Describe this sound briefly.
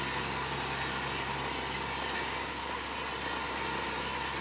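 Borewell drilling rig running steadily under load, its engine and compressor driving the drill while air-lifted water gushes out of the borehole.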